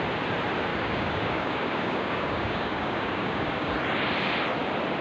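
Steady wash of sea surf and breeze on the beach, an even hiss with a brief louder patch a little past three and a half seconds in.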